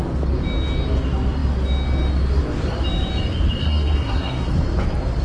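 Busy exhibition-hall ambience: a steady low rumble with a murmur of distant voices. Several short high tones sound about a second apart in the first half.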